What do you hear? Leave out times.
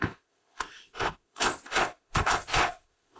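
Clover 810S manual typewriter being typed on: its typebars strike the paper on the platen in quick, irregular runs of keystrokes with short pauses between.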